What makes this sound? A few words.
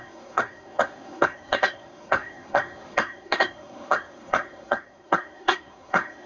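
hammer on anvil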